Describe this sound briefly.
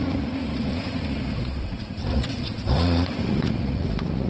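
Jeep Wrangler's engine held at high revs while its oversized mud tires spin and churn through deep mud.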